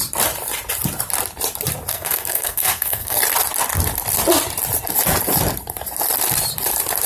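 Clear plastic packaging bag crinkling irregularly as hands handle it and work it open around a soft foam squishy toy.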